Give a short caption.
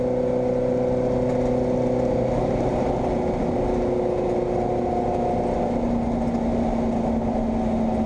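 Vauxhall Firenza race car's engine at full throttle, heard from inside the cabin.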